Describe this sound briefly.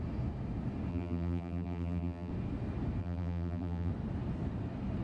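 Cabin running noise of a Tokaido Shinkansen N700-series Nozomi train at speed: a loud, steady rumble of wheels and rushing air, with a faint high hum over it.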